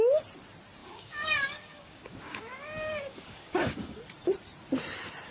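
Domestic tabby cat meowing: a loud, short rising meow at the start, then a couple more calls, the longest rising and falling about two and a half seconds in. A few light knocks follow near the end.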